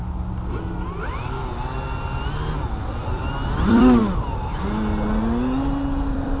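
Electric brushless motor and propeller of an Arrows Husky RC plane on a 6S lipo, throttled up for a takeoff from tall grass. The whine rises in pitch about a second in, swells to its loudest around four seconds with a quick rise and fall in pitch, then holds a steady pitch.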